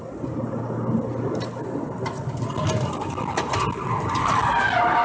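Car driving on a highway, heard from inside the cabin: steady tyre and engine noise with a low hum.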